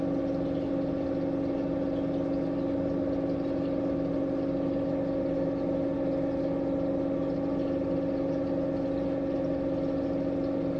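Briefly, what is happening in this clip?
A steady machine hum, holding one unchanging pitch.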